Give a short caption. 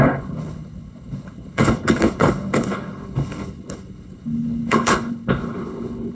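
A deck of tarot cards handled and shuffled by hand: scattered sharp clicks and taps of cards against each other.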